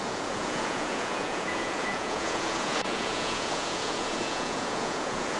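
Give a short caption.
Storm at sea: a steady, dense rush of breaking waves and wind.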